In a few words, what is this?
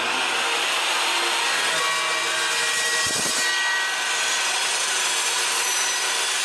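chop saw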